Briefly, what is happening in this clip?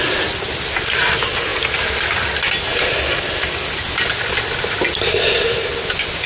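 Small clicks and taps of a toy Euclid R32 dump truck being handled and set down on a hard floor.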